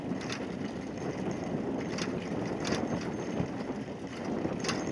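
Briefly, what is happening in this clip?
Bicycle rolling along a stone-slab paved path: a steady rush of tyre and wind noise, with scattered sharp clicks and rattles.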